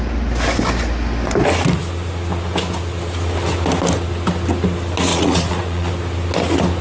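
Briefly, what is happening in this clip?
Cardboard boxes being lifted out, handled and set down on a stack: a string of dull knocks and scrapes.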